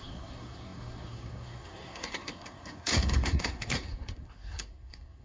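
A door being unlatched and opened: a loud rattling burst of latch and handle clicks about three seconds in, then a few fainter clicks. Before it, steady outdoor background with a low hum.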